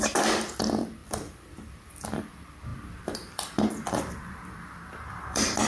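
Soft rubber squeeze toys being pressed in the hands, pushing slime out of their trunks and mouths: short squelches and clicks at irregular intervals, loudest about half a second in and again about five and a half seconds in.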